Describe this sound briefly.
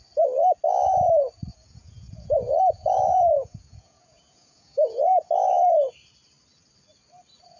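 Spotted dove (tekukur) cooing: repeated rolling coos in phrases.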